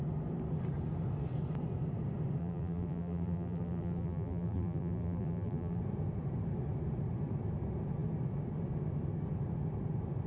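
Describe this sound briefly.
Airbus A350-900 airliner cabin noise: a steady, low rumble that holds even throughout.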